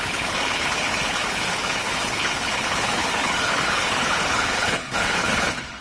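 AirCat pneumatic impact wrench hammering continuously as it tightens a bolt on the rear leaf spring mounts, with the axle held at ride height so the new bushings are not damaged. It pauses briefly about four and a half seconds in, fires one more short burst, then stops.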